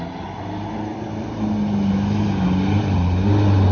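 Engine of a 4x4 SUV pulling through a shallow river crossing, with water splashing. The engine note steps up about one and a half seconds in and gets louder near the end.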